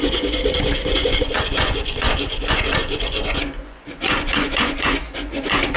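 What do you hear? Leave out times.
Hacksaw cutting 5/8-inch square brass bar stock clamped in a bench vise, with back-and-forth rasping strokes and a metallic ringing from the bar underneath.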